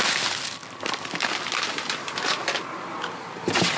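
Plastic snack bags crinkling as they are handled, in irregular crackles with a denser rustle near the end.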